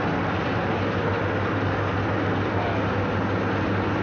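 River ferry's engine running with a steady low drone, heard on board under a constant rushing noise.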